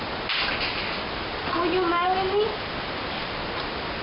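A single sharp click or knock about half a second in, then a child's voice, faint, for about a second in a quiet classroom.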